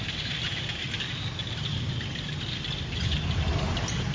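Forest ambience: a steady high-pitched wildlife chorus over a low rumble, with a few faint ticks around three and four seconds in.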